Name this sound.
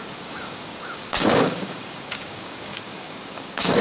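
nail gun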